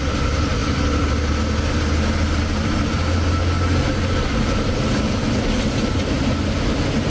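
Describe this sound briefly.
Ashok Leyland truck's diesel engine running under way, heard from inside the cab: a loud, steady low drone with a thin steady whine above it.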